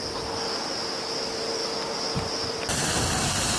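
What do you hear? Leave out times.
Insects shrill steadily in a high, even buzz.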